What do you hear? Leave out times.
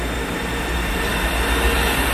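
São Paulo Metro Line 3-Red electric train running past close by and pulling away, with a low rumble.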